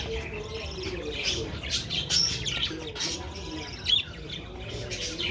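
Several budgerigars chirping and chattering together, a busy mix of short, high chirps and squawks from the flock.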